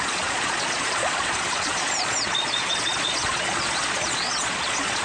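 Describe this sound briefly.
Steady rush of flowing stream water with many small songbirds chirping over it: short, thin, high calls scattered all through.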